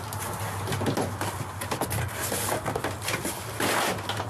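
Small cardboard box being opened by hand: a couple of sharp snaps and small ticks of cardboard and tape, then a short rasping cardboard scrape about four seconds in as a flap is pulled back.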